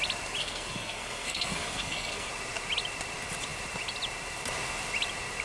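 Two-day-old eastern wild turkey poults peeping: short, high calls that rise in pitch, several a second, scattered throughout.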